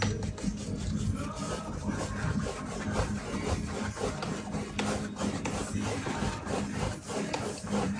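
Paintbrush scrubbing back and forth over the painting to blend the colours: faint, quick, irregular brushing strokes.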